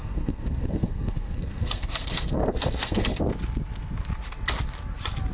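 Airsoft guns firing: a quick run of sharp cracks about one and a half seconds in, then a few single shots near the end. Underneath is a heavy rumble of footsteps and wind on the microphone of a player on the move.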